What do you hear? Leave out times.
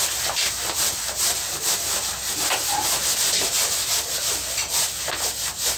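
A whiteboard duster rubbing back and forth across a whiteboard, wiping off marker writing in a continuous run of quick scrubbing strokes.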